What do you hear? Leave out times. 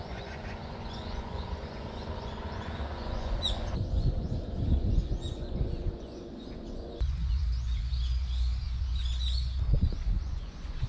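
Outdoor ambience with a few short bird chirps.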